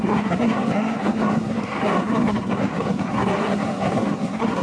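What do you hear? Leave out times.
Steady engine drone and running noise of an intercity coach bus heard from inside its cabin while driving, with light clicks and rattles from the cabin fittings.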